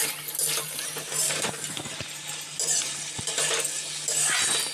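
A spatula stirring and scraping peas and paneer cubes around a metal kadhai in irregular strokes, with a faint sizzle of the frying masala.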